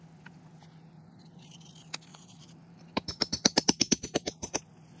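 Hammer tapping on a steel post-anchor plate set on a concrete pier: a quick run of about fifteen light metal-on-metal taps in about a second and a half, each with a high ring, after a couple of single knocks.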